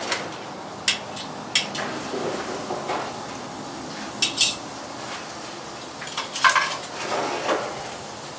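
Scattered clinks and clatters of metal tongs against a gas grill and a plate as cooked food is lifted off the grill. There are about eight sharp clicks spread unevenly.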